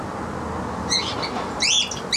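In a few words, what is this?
parrot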